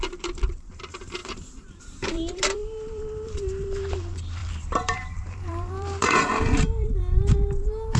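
Two long, drawn-out vocal calls, each held for about two seconds with a slight wavering glide in pitch. A brief loud scrape or rustle comes in the middle of the second call, and a sharp knock follows near the end.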